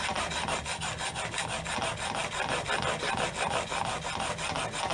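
Steel plane blade, clamped in a Veritas Mk II roller honing guide, rubbed back and forth on a water stone in faint, even scraping strokes, a few a second, while a secondary bevel is honed on the edge.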